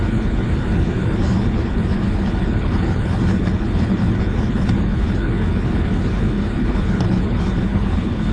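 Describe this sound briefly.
Ekolot Kr-030 Topaz ultralight's engine and propeller running steadily with rushing airflow, heard inside the cockpit on final approach to landing.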